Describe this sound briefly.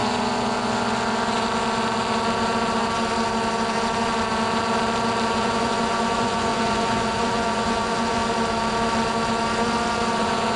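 Hubsan X4 Pro H109S quadcopter's motors and propellers whining steadily in flight, several tones at once.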